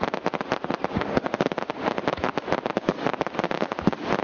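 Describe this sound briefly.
Aerial fireworks display: shells bursting in a dense, unbroken barrage of bangs and crackle.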